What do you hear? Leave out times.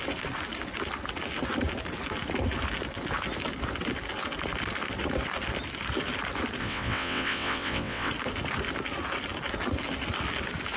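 Footsteps walking steadily along a gravel path, with a few heavier steps, over a steady outdoor background hiss.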